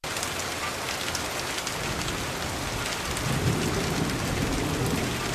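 Rain falling steadily with scattered drop ticks, and a low rumble of thunder building from about three seconds in.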